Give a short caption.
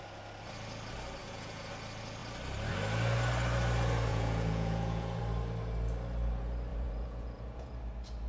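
Car pulling away in an underground car park.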